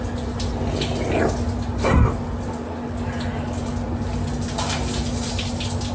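Handheld shower running steadily, its spray falling on hair and skin, with a brief thud about two seconds in.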